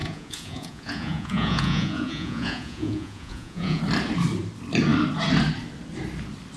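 Pigs grunting in irregular rough bursts, loudest about one and a half seconds in and again from about three and a half to five and a half seconds in.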